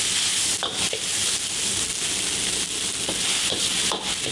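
Pad Thai noodles stir-frying in a hot wok with a steady sizzle. A metal ladle scrapes and knocks against the wok several times, around the start, about half a second in and near the end.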